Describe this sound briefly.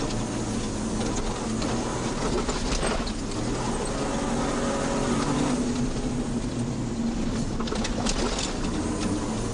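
Toyota Land Cruiser 80-series engine running and tyre and road noise heard from inside the cabin while driving a rough dirt road, the engine note stepping up and down as the speed changes. Short knocks and rattles from the body and cabin fittings come through now and then as the truck goes over bumps.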